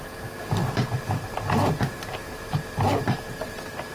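Husqvarna Viking sewing machine handled by hand just after stitching stops, with faint, irregular clicks and soft knocks.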